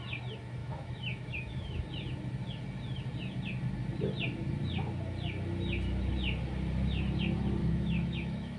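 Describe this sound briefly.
Chickens peeping, a quick run of short high falling peeps that goes on throughout, over a low steady hum.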